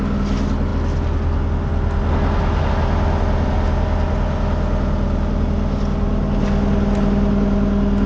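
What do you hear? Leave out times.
John Deere 333E compact track loader's diesel engine running steadily at idle, a low even drone.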